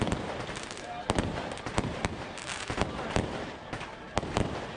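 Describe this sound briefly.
Strings of firecrackers going off continuously: dense, rapid cracks and pops with no let-up.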